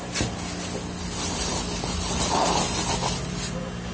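Plastic film rustling and crinkling as a hand smooths it over a shrimp burger patty, with one short click about half a second in.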